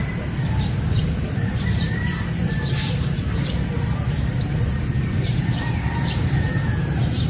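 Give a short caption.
Rural morning ambience in tropical countryside: birds calling and chirping at intervals, with insects trilling in short pulsed trains, over a steady low rumble.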